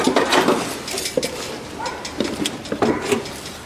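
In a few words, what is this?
hand tools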